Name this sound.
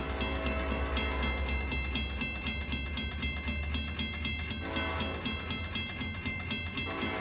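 crossing bell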